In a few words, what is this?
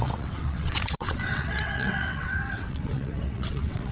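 rooster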